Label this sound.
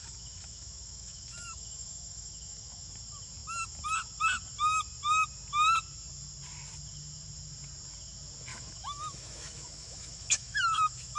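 bird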